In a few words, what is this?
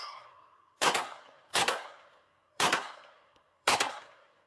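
carbine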